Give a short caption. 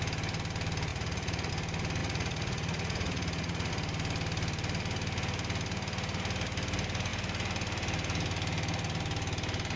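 Small wooden boat's engine running steadily underway, a constant low drone with no break.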